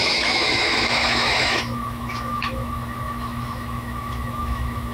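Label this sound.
vape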